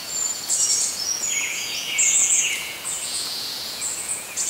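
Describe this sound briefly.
Several small birds chirping and trilling in short, repeated bursts of high notes over a steady background hiss.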